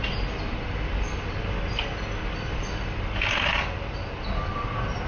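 A cat in a plastic cone collar pushing and pawing at a mesh screen door: light scuffs and clicks, then one loud scrape lasting about half a second, about three seconds in.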